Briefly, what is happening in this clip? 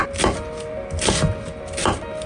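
Pork and onions sizzling in a frying pan.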